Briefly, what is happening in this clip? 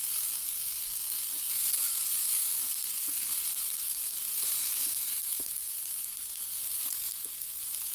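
Bean sprouts, cabbage and onion sizzling on a hot cast-iron pan over a tabletop gas burner: a steady high hiss with a few sharp clicks.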